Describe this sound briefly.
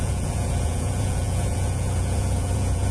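Light single-engine propeller plane's engine and propeller droning steadily, heard from inside the cockpit.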